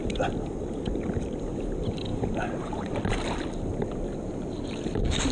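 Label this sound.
fish splashing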